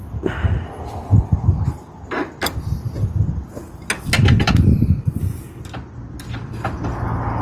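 Metal hand tools clinking and knocking against a small motorcycle's exhaust fittings as a wrench is worked on the fasteners. A low steady hum comes in about six seconds in.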